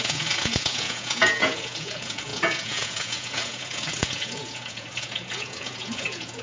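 Onion rings sizzling in hot oil in a cast-iron skillet, a steady crackling fry. Metal tongs click against the pan a few times in the first half.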